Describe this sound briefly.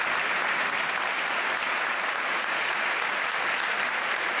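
Audience applauding.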